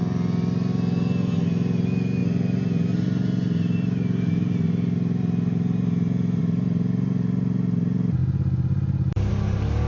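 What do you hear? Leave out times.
Side-by-side UTV engines running, one revving up early on and holding its higher speed over a steady idle.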